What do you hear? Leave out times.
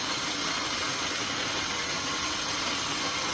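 Band sawmill running steadily, its blade sawing through a teak log into boards.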